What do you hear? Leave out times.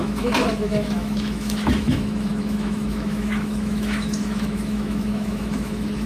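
A few light knocks and clicks as a speaker and its power cable are handled and plugged in.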